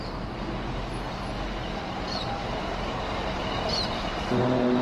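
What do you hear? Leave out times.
Street traffic with several cars passing close by in turn, their engines revving loudly, each engine note swelling and falling away as the car goes past.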